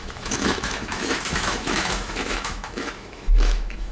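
Chewing of a spicy Doritos tortilla chip close to the microphone: soft, irregular crunches and mouth sounds from chips that are not very crunchy. A low thump comes about three and a half seconds in.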